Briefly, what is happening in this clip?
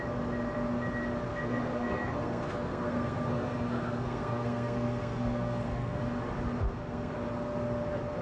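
Electric light rail train at a station platform, a steady electrical hum over a low rumble that holds one pitch throughout.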